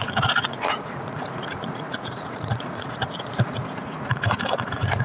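Small clicks and scrapes of a red jumper wire being fitted to the terminals of a switch and socket on a switch board, with the sharpest click about half a second in and a few more near the end.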